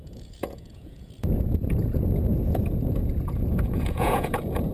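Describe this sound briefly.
Water around a canoe while a hooked mulloway is fought.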